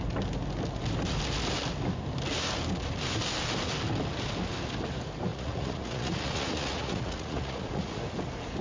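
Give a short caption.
Heavy rain pelting a car's roof and windshield, heard from inside the moving car as a loud, steady hiss that swells several times.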